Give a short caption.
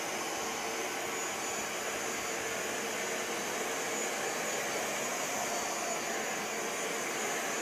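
Bissell ProHeat 2X Revolution Pet Pro upright carpet cleaner running steadily as it is pushed over carpet. Its motor gives a loud, even rush of air with a high whine on top.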